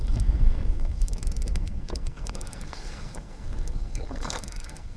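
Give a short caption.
Steady low wind rumble on the microphone and water lapping against a small boat's hull, with scattered light clicks and ticks.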